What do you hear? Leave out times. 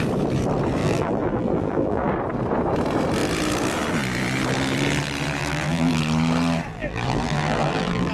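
Motocross bikes racing around the dirt track, their engines revving and changing pitch as riders work through the turns, with wind noise on the microphone.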